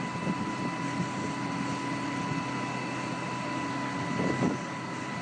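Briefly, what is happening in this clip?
Fire engine running steadily with a constant whine while pumping water to an aerial ladder's stream.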